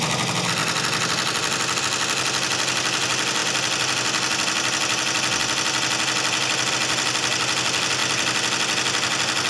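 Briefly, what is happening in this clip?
Embroidery machine stitching at a steady pace: a continuous, even mechanical running sound from the needle drive.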